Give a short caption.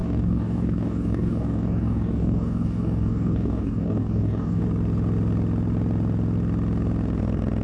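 Triumph Scrambler 1200 XC's 1200 cc parallel-twin engine under way.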